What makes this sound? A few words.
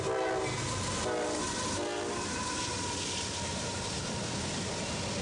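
freight train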